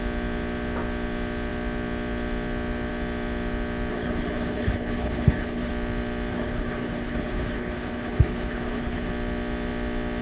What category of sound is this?
Sound effects > Objects / House appliances